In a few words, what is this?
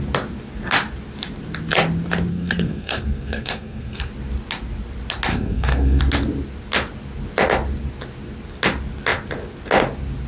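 clicks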